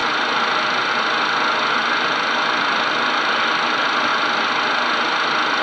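Steady cockpit noise of a twin-turbofan Cessna Citation business jet descending on approach: an even hiss of engine and airflow, strongest in the upper-middle range, with no changes.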